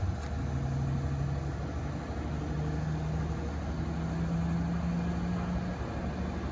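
A steady low mechanical hum like an engine running, with a tone that climbs slowly in pitch; a faint click about half a second in.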